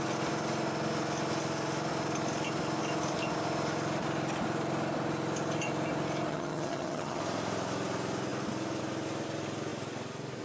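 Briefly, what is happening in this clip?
Riding lawn tractor engine running steadily, with a few light metal clinks.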